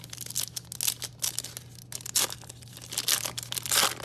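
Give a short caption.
A foil trading card pack wrapper being torn open by hand.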